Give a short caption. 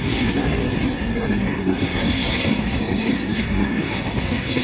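Class 390 Pendolino electric train pulling out, its wheels squealing high-pitched on and off over a steady low rumble of wheels on rail.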